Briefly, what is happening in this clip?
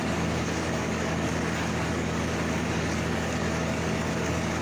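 Engine of the crane truck running steadily as it hoists a basket of fish on a chain.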